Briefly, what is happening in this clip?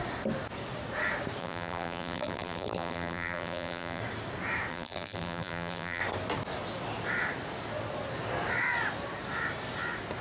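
Crows cawing again and again, over the scattered clinks and taps of a steel serving vessel against the food on a banana leaf.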